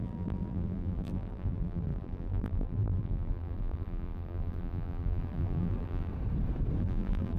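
Rough, continuous low rumble of wind buffeting the microphone, mixed with the road noise of a vehicle driving along a snow-covered highway.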